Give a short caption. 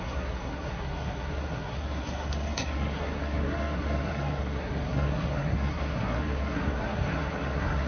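Steady low rumble of an idling engine.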